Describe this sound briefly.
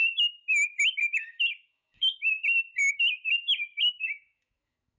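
Red-billed leiothrix (Pekin robin) singing.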